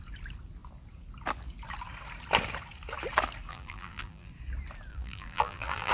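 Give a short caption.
Shallow water splashing and sloshing as someone wades into a fish corral.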